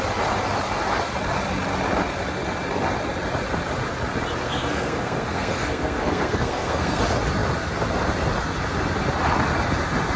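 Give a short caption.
Road traffic noise, with a vehicle engine running.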